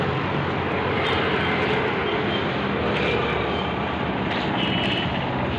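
Busy street traffic noise: a steady, loud mix of engine hum and road noise from auto-rickshaws and motorbikes.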